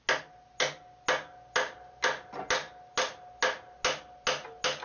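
Plastic mallet tapping the metal drill press table about a dozen times, roughly two sharp blows a second, with a ringing tone hanging on after each blow. The table's lock is loosened and it is being knocked over to bring it square to the spindle.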